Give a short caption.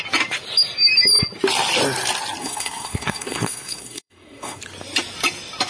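Water hand pump being worked by its handle.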